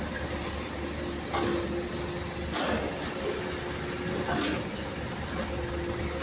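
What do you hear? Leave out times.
Hitachi hydraulic excavator's diesel engine running steadily under load as it digs into a soil bank, with sharp knocks and clanks now and then.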